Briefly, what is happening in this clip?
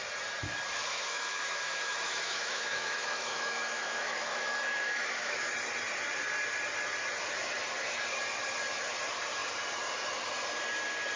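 Hair dryer blowing steadily with a thin whine, drying a wet kitten.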